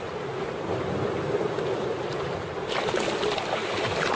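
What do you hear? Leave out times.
Sea water sloshing and splashing around a sea kayak.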